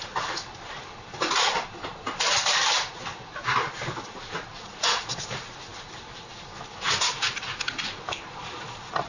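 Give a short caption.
Small model toy truck parts being handled on a workbench cutting mat.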